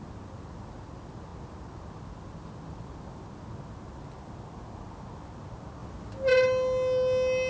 Different perspectives IV - Torre D'Arese, Italy - life in the village - IV A closing perspective
Gate of the cemetery slowly opened and closed by me. Nobody. no animals. none of all the previous perspectives.